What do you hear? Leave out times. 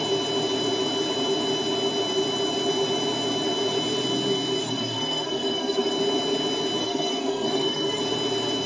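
7x12 mini lathe running steadily under load as a parting tool cuts through a spinning stainless steel bar, a continuous machine hum with a steady high whine.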